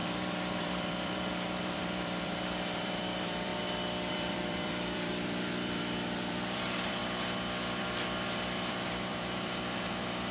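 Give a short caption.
Pressure washer running with a loud steady motor hum and hissing jet as it blasts wet floor tiles.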